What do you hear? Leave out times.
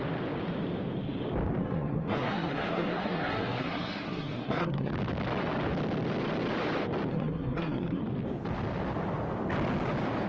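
Naval gunfire and shell explosions merging into a continuous loud rumble of heavy barrage.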